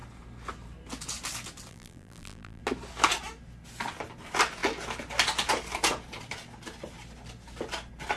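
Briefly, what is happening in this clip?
Irregular crinkling of foil wrapping and rustling, tapping and sliding of cardboard card boxes as they are handled and opened, in scattered flurries with a few sharper clicks, over a faint steady hum.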